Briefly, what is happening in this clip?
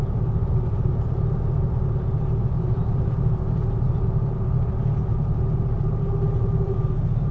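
MAN NG 313 articulated bus's six-cylinder diesel running under way, a steady low engine drone whose pitch drifts slowly with engine speed.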